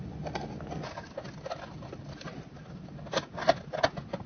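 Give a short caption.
Bench chisel paring a small hinge mortise in walnut by hand.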